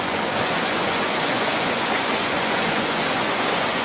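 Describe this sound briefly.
Waterfall pouring over rocks, heard at close range as a steady, unbroken rush of falling water.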